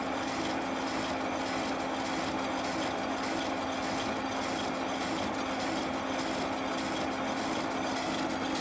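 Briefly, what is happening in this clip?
Slitting saw on a horizontal milling machine cutting through aluminium plate at about 100 RPM with a slow feed: a steady sawing grind with a regular pulse, over a constant motor hum. The cut is lubricated with WD-40, and the cutter runs with some runout.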